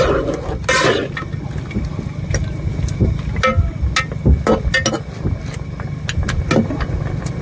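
A steel ladle stirring chicken karahi in an aluminium pot, clinking and scraping against the metal at irregular moments, over a steady low rumble.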